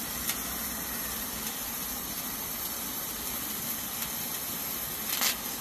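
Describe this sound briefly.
Handheld colour sparkler fizzing with a steady hiss, broken by a few sharp cracks.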